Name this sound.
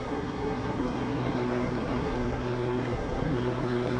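outboard motor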